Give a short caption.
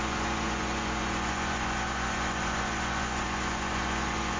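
Suzuki Shogun 125's single-cylinder four-stroke engine running.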